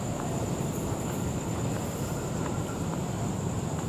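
Steady ambience of a commuter rail station platform: a low rumble with a constant high-pitched whine over it.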